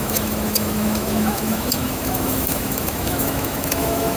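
Scattered faint clicks and ticks of a tester screwdriver turning a brass terminal screw on a plastic switch board as a wire is tightened down. A faint steady hum runs behind.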